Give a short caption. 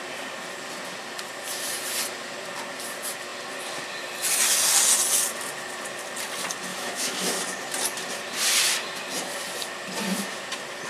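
Blue tape being pulled off the roll in irregular ripping pulls, one of them long, and pressed and rubbed down along a riding lawn tractor's hood.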